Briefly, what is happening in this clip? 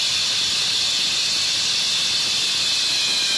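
MiG-23BN's Tumansky R-29B-300 turbojet on a ground engine test run.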